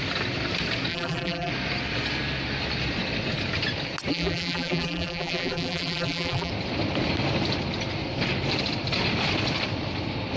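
Steady engine and road noise inside the cab of a GAZelle van driving on an asphalt road, with rattles and one sharp click about four seconds in.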